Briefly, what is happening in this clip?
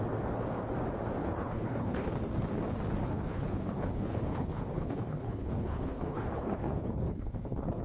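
Motorcycle under way.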